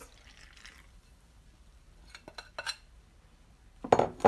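Metal spoon scraping and knocking against glass mixing bowls while pouring in the yeast mixture and stirring it into flour: a few light clicks, then two louder knocks near the end.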